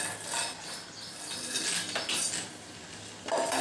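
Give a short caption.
Steel slotted spoon stirring soaked soya chunks in hot water in a stainless steel pot, scraping and clinking against the pot.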